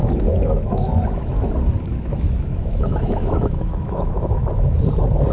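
Muffled, low rumbling rush of stream water heard from a camera held underwater, with little high-pitched sound.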